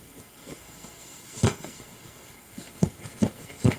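Four sharp knocks: a single one about one and a half seconds in, then three in quick succession, about half a second apart, near the end.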